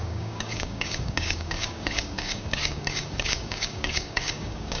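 A carrot being scraped with a blade: quick rasping strokes, about four a second, starting about half a second in.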